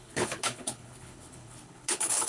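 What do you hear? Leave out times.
Plastic bag rustling as it is shaken to coat anchovies in a corn-flour and flour mix.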